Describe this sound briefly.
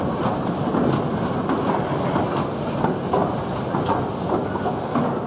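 BR Standard Class 4MT 2-6-0 steam locomotive running light past at low speed, its wheels clattering in a dense run of clicks and knocks over the pointwork and rail joints.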